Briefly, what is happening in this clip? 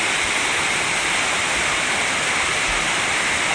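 Dzhur-Dzhur waterfall.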